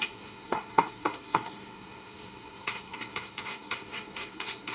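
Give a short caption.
Small applicator dabbing and working glue onto a masked composite pole section to build up its worn surface.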